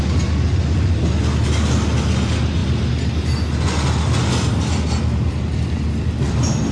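Double-stack container train of loaded well cars rolling past close by: a loud, steady rumble of steel wheels on rail with clatter from the cars. A brief high squeal comes about six and a half seconds in.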